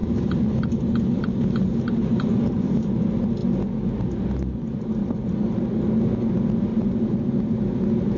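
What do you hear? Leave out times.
A Mini Cooper S (F56) 2.0-litre turbocharged four-cylinder engine heard from inside the cabin, humming steadily while driving.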